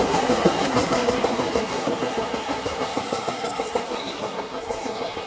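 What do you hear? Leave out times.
LNER A4 Pacific steam locomotive 60007 and its excursion train passing at speed, the carriage wheels clattering rhythmically over the rail joints.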